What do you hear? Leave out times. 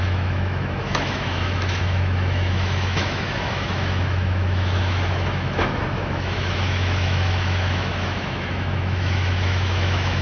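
Engine of a heavy long-boom machine running steadily under load.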